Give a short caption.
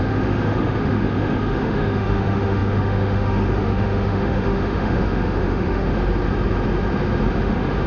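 Cessna 172R's four-cylinder Lycoming engine and propeller droning steadily in flight, heard inside the cabin.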